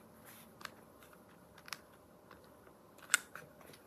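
A child chewing pizza close to the microphone: faint mouth sounds broken by three short, sharp clicks, the loudest a little before the end.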